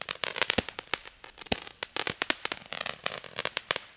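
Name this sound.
Roman candle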